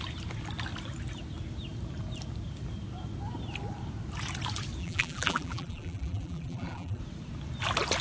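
Floodwater sloshing and trickling, with louder splashes about halfway through and again near the end.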